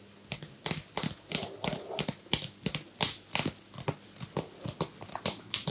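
Hands massaging a man's head and scalp: fingers rubbing and tapping on skin and hair in a quick, irregular run of crisp taps, about three a second, starting about half a second in.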